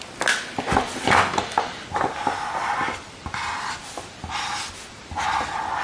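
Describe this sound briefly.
Felt-tip marker scratching on paper as a drawing is coloured in, in bursts of short back-and-forth strokes. A few sharp clicks stand out.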